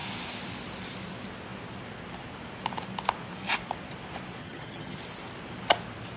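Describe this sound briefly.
Activated carbon granules from a cut-open pitcher water filter cartridge pouring into a clear plastic cup.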